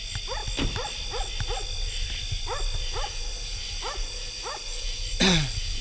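A dog barking repeatedly, about two to three short barks a second with a brief pause partway through, over a steady chorus of crickets.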